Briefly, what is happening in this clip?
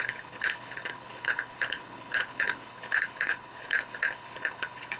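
A hand screwdriver turning screws to mount a Tek-Lok clip on a Kydex sheath.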